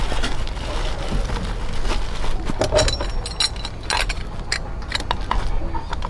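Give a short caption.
Blue plastic bag crinkling as pork is pressed down inside a stainless steel sausage mold.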